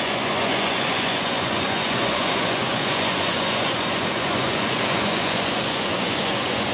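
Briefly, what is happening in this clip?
Steady roar of rushing wind and aircraft engines through the open side paratroop door, heard from inside the cabin of a military transport aircraft in flight.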